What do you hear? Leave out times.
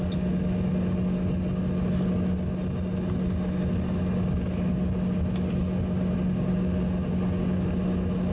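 Steady engine noise inside the cabin of an Embraer 145, its rear-mounted Rolls-Royce AE 3007 turbofans running at low power as the jet rolls out and taxis after landing, with a steady low hum throughout.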